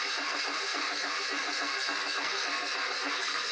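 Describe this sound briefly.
Austin Metro's A-Series four-cylinder engine cranking on its starter motor with a fast, even beat, trying to fire but not catching.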